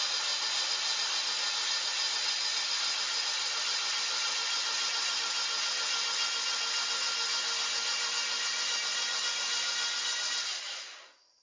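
Starter motor spinning a Saturn twin-cam 16-valve four-cylinder with its spark plugs out and fuel cut, priming the rebuilt engine's oil system to build oil pressure. A loud, even whirring that winds down and stops about ten and a half seconds in.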